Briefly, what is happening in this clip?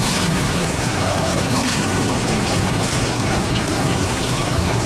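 Hot oil sizzling in a deep fryer as battered squid fries.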